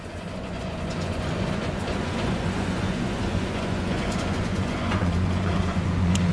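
Storm wind and heavy sea heard aboard a ship, a steady rushing noise over a steady low hum, fading in over the first second.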